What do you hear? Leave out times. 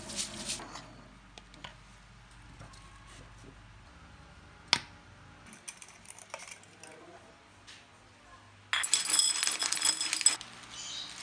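Kitchen handling sounds.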